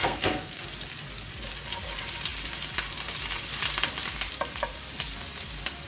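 Chopped shallots, curry leaves and rice grains sizzling and crackling in hot oil in a frying pan, with a spatula stirring and scraping across the pan a few times.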